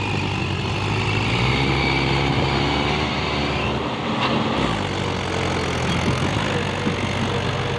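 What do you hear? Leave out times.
Mahindra 585 DI four-cylinder diesel tractor engine working under load as it pulls a fully loaded sand trolley away.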